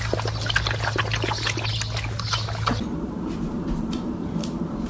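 Puppies lapping water from a plastic paddling pool: quick, irregular wet clicks and small splashes. About two and a half seconds in, this gives way to a few sparse clicks as a dog paws over a tile floor.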